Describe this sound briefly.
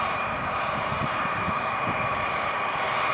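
Boeing 757-200F freighter's twin turbofan engines running at low taxi thrust as it taxis past.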